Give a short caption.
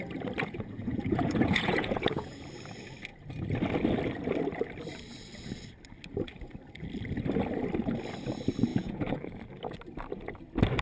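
Scuba diver breathing through a regulator underwater.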